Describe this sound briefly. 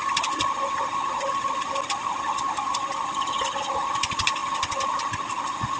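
Kitchen knife chopping lightly fried cashews and almonds on a wooden cutting board: a fast, uneven run of light taps, over a faint steady hum.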